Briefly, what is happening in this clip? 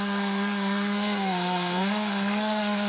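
STIHL MS 192 TC-E top-handle chainsaw's two-stroke engine running at high revs while its chain cuts a pine burl spinning on a lathe.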